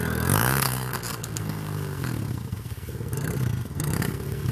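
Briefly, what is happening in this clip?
Dirt bike engine revving while the bike is stuck in deep mud and being pushed through, its rear wheel spinning and throwing mud.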